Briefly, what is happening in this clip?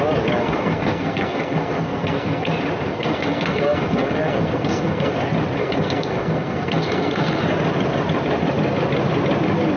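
A tractor engine idling steadily, with a few sharp clicks and faint voices in the background.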